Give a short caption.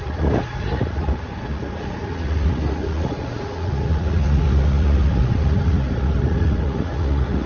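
Wind rumbling on the microphone aboard a moving catamaran, over a faint steady hum.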